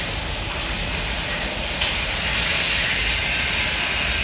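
Steady hiss of background room noise, with one faint click about two seconds in.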